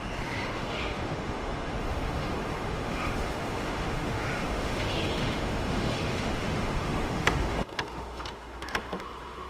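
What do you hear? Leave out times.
A flock of seabirds calling over a steady wash of wind and surf.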